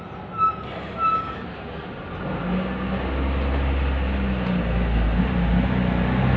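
Four short high beeps about half a second apart, then a low engine rumble that grows steadily louder, as of a motor vehicle approaching.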